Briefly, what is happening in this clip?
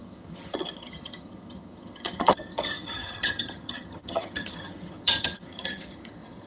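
Metal kitchen tongs clinking and tapping against glass mason jars as eggs are lowered into jars of liquid dye.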